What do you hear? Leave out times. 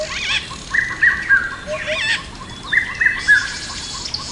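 Tropical forest birds calling.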